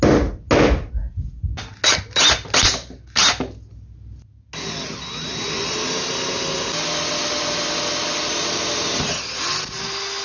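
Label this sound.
power drill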